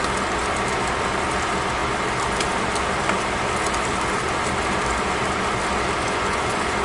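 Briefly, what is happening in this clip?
Fish fillets frying on foil in a covered pan: a steady sizzle over a low hum.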